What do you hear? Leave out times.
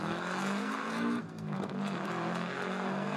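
Subaru Impreza rally car's flat-four engine revving hard on a stage. The pitch rises and falls as it is driven through the gears.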